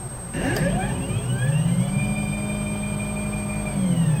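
CNC gantry's stepper motors whining as the machine moves its weaving head. The whine starts with a short clack about half a second in, rises in pitch as the head speeds up, holds steady, then falls as it slows near the end.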